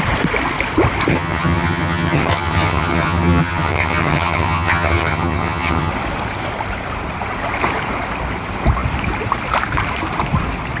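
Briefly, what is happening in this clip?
Water splashing and sloshing against the hull of a small sailing catamaran as it moves.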